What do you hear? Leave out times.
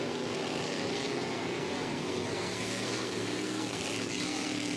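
Ski race boat's inboard racing engine running at low speed, a steady drone whose pitch shifts slightly.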